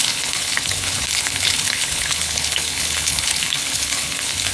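Raw peeled potato pieces frying in hot vegetable oil in a stainless steel frying pan over a high heat: a steady sizzle with scattered sharp crackles and pops.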